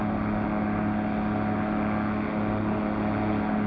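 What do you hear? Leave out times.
Police airboat's engine and caged air propeller running steadily as it crosses thin lake ice, a loud pitched drone.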